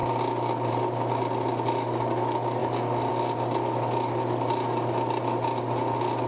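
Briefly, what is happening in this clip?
Drill press motor running steadily, its spinning bit boring into a raw potato held up to it by hand.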